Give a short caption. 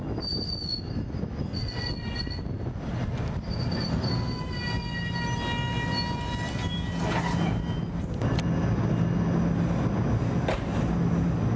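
NJ Transit PL42AC diesel passenger locomotive and its bilevel coaches passing close by, rumbling and clacking over the rail joints.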